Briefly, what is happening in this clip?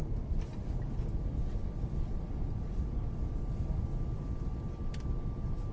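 Steady low rumble of an Airbus A350's cabin in flight on descent: airflow and engine noise heard from inside the cabin.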